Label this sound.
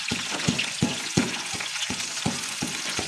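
frying, mortar and pestle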